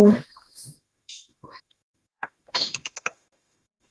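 Computer keyboard keys being typed, a quick run of sharp clicks about two and a half seconds in as a short text label is entered.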